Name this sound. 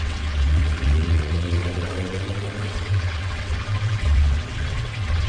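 flowing water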